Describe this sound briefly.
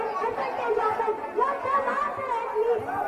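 A large crowd of many people talking and calling out all at once, a dense, continuous chatter of overlapping voices with no single speaker standing out.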